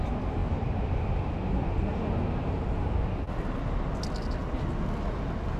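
Crowd ambience: a murmur of many people talking over a steady low rumble, with a few faint high ticks about four seconds in.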